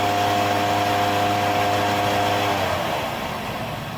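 Featherweight combat robot's belt-driven spinning weapon, run by its brushless motor, spinning with a steady whine that winds down and fades about three seconds in. It sounds pretty slow: the weapon is not reaching the speed it should.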